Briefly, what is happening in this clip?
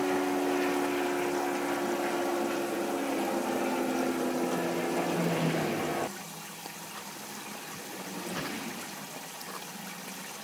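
Water running.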